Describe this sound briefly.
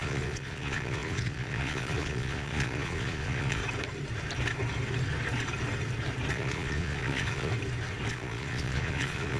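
Dishwasher wash cycle heard from inside the tub: jets of water spraying and splashing onto the dishes, racks and stainless-steel walls, with fine patters of droplets, over the steady hum of the circulation pump.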